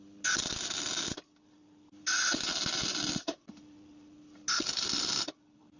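Electric arc welding: four short welds of about a second each, joining steel suspension housings to their arms, with a steady low hum between them.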